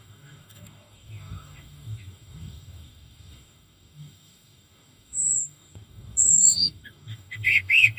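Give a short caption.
Orange-headed thrush singing in spaced bursts.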